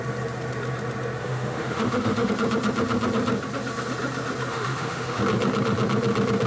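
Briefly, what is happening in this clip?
Wood lathe running steadily with a cherry platter spinning on it, a cloth held against the turning wood while the bottom is buffed; the sound swells and falls back several times.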